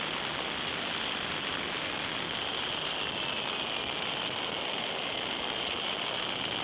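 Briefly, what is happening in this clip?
Steady motor and wind noise heard from a camera riding on a small motorized aircraft in flight, with wind rushing over the microphone.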